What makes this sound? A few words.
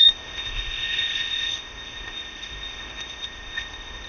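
pinpointer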